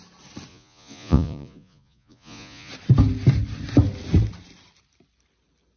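Sharp knocks with a short metallic ring as the brake lathe's shipping pallet crate is pried and knocked open: one knock, then four in quick succession over scraping and rustling, stopping about four and a half seconds in.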